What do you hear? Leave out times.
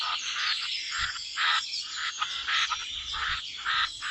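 Pond ambience: a dense chorus of frogs croaking.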